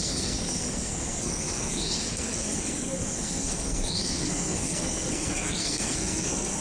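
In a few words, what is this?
insect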